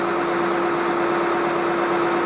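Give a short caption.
Engine of a drilling rig running steadily at a constant speed, giving an even, unchanging hum.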